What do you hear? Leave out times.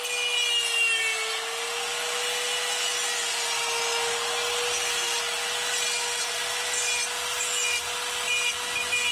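Electric die grinder with a Saburrtooth carbide flame burr grinding wood: a steady motor whine over a rasping grind, the pitch dipping briefly several times as the burr bites into the wood.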